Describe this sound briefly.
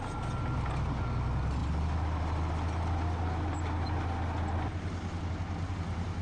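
Heavy diesel engines running steadily: a Komatsu crawler dozer's engine while it pushes dirt.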